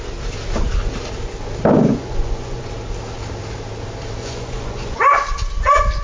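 A dog barking: a single bark about one and a half seconds in, then a quick run of short barks near the end.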